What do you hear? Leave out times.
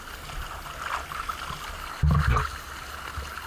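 Water rushing and splashing over and around a camera riding down a water slide into a pool.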